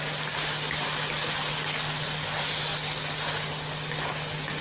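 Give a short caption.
Diced pork and broccoli stalks sizzling steadily in a hot pan while being stirred with a wooden spatula, with scattered light clicks of the spatula against the pan.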